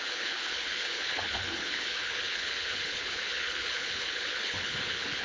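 Potato cubes frying in mustard oil in an open pressure cooker: a steady, even sizzle, with a couple of faint small knocks.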